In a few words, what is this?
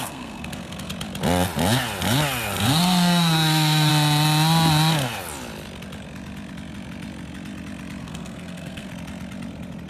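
chainsaw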